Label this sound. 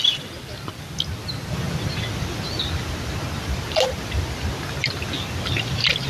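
bird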